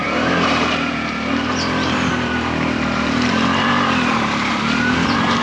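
Tuk tuk's small engine revving up and down several times as it labours through mud and slips off the edge of the track, the revs highest near the end.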